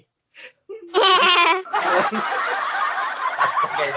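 Two people burst into laughter. A loud, high-pitched shriek of a laugh comes about a second in, then continuous hearty laughing.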